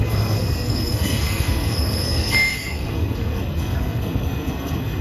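Intermodal freight train's container cars rolling past with a heavy, steady rumble. Wheels squeal in thin, high-pitched tones, with one sharper squeal about halfway through.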